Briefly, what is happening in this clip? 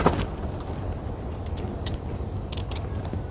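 Knife slicing a peeled elephant foot yam held in the hand, with scattered light clicks and clinks as pieces drop onto a steel plate.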